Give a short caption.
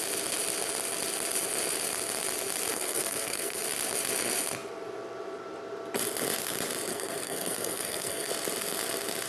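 Stick (arc) welding with a 4 mm electrode: the arc gives a steady, even crackle as the rod burns off and melts into the steel plate at full output.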